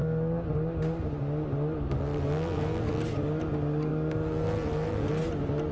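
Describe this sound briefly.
Polaris 800 snowmobile's two-stroke engine running hard in deep powder, its pitch wavering up and down as the load on the track changes.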